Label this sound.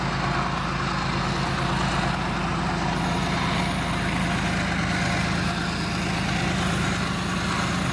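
diesel locomotive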